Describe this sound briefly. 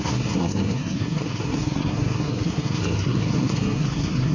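Motorcycle engine running on the move.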